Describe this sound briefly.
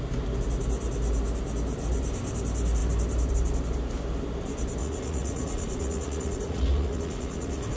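Charcoal rubbing and scratching on paper as a drawn letter shape is filled in with shading, faint over a low steady hum.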